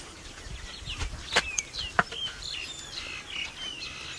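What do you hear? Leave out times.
Small birds chirping in many short, quick calls throughout.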